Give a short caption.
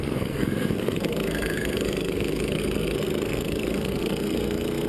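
Go-kart engine heard from the driver's seat while lapping at speed.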